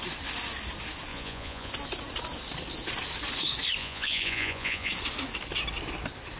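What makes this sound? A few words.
rustling leaves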